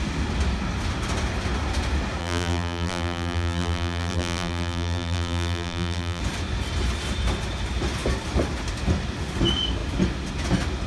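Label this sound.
freight train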